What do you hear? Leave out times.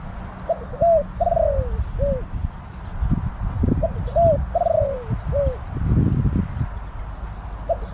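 Spotted dove cooing.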